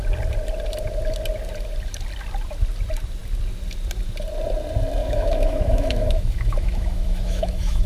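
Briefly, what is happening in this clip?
Underwater ambience heard through a camera's waterproof housing.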